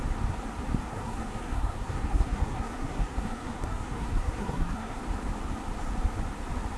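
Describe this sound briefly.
Steady background noise with an uneven low rumble underneath and a faint steady hum, picked up by an open microphone.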